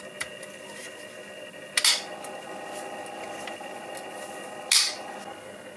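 Two sharp clicks about three seconds apart as model car body parts are handled and fitted together in the hands, over a faint steady background.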